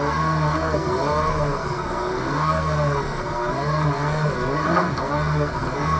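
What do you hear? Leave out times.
Two-stroke jet ski engine running at speed over choppy water.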